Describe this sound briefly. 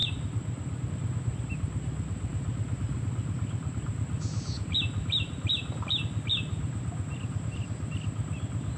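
A small bird calling.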